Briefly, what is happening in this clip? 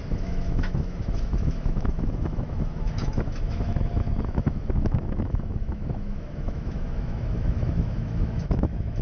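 Toyota Yaris D-4D turbodiesel engine heard from inside the car as it laps a track. The engine note rises and drops in steps with the gear changes. Constant rattling and knocking comes from the stripped, roll-caged cabin.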